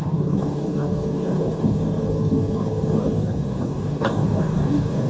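Diesel express train's engine running with a steady low hum, heard from inside the passenger car as the train rolls slowly. A brief high squeak comes about three and a half seconds in.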